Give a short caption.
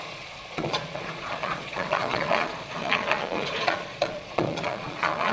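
Metal spoon stirring chopped onions and turmeric frying in hot oil in a metal pot: a steady sizzle with repeated scrapes and clicks of the spoon against the pot.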